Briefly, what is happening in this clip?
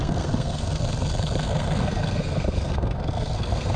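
Fishing boat's diesel engine running steadily, a loud, even rumble.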